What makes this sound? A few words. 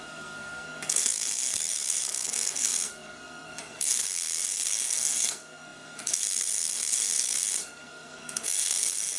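welder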